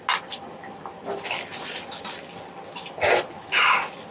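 Wet eating and handling sounds from saucy chicken feet and rice cakes, including squelching as a plastic-gloved hand digs into the thick sauce. There is a small click near the start and one loud wet smack a little past three seconds in.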